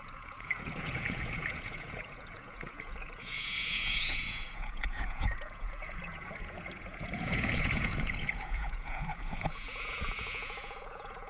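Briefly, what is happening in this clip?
Scuba diver breathing through an open-circuit regulator underwater.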